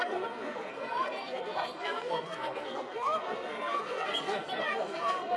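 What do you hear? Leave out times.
Many voices chattering at once, overlapping so that no single speaker stands out: spectators on the touchline and young rugby players on the field.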